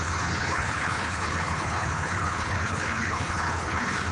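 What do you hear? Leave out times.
Tornador air-powered cleaning gun blowing compressed air and cleaning solution against a car's fabric headliner in a steady hiss, with a low steady hum underneath.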